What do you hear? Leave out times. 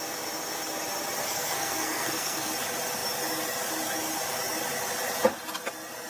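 Compressed air hissing steadily through an air chuck into the Schrader valve of an Amadaxtreme remote-reservoir shock absorber, pressurising the reservoir.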